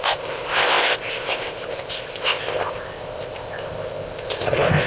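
Water splashing and sloshing in short irregular bursts as an African elephant drinks with its trunk, the loudest burst near the end. A faint steady hum runs underneath.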